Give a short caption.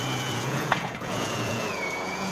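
A few quick knife chops on a wooden cutting board.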